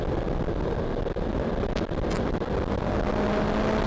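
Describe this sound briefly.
Honda VFR800X Crossrunner's V4 engine running under way.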